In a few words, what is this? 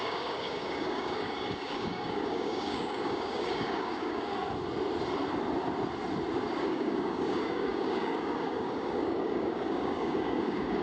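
jet engine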